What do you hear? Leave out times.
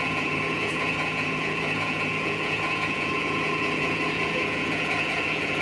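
Longhaired cat purring steadily, a continuous machine-like rumble with a fast flutter and no break.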